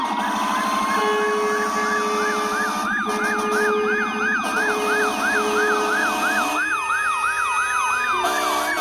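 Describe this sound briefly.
Several fire engine sirens sounding at once, overlapping: slow rising-and-falling wails mixed with fast yelps.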